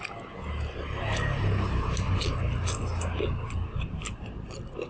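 Close-up eating sounds: sharp mouth clicks and chewing. A low rumble of passing road traffic swells through the middle for about three seconds and is the loudest sound.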